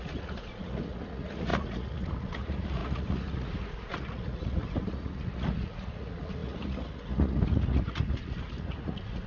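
Wind buffeting the microphone in an uneven low rumble, over water sloshing against a fishing boat's hull. A few sharp clicks stand out.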